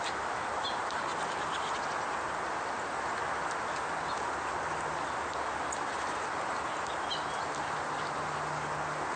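Steady outdoor rushing background noise with a few brief, faint, high-pitched bird chirps scattered through it. A low hum is also heard for about a second near the end.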